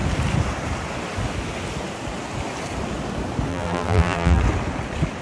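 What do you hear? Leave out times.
A Great Western Railway Intercity Express Train running on the seawall railway line, mixed with waves breaking on the shore and wind on the microphone.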